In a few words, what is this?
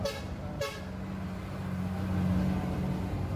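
vehicle horn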